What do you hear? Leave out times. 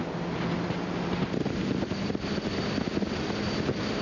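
Bass boat's outboard motor accelerating.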